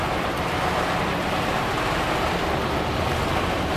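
Cab interior of a Hino Profia heavy truck driving in heavy rain: the steady drone of the diesel engine under a constant hiss of rain and wet road noise.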